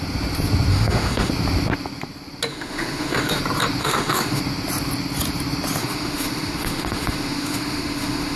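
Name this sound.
coolant reservoir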